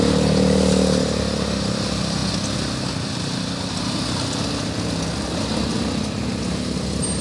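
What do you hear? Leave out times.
Quad bike (ATV) engines running as the bikes climb a dirt track, the engine note rising and falling with the throttle.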